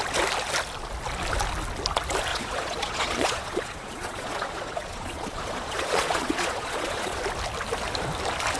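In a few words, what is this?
stream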